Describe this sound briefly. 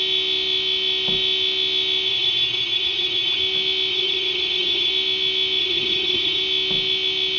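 A continuous high-pitched alarm tone, holding steady.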